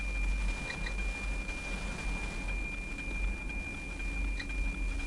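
NOAA 18 weather satellite's APT image signal, demodulated in narrow FM on a software-defined radio: a steady high tone with a regular tick-tock beat over faint static.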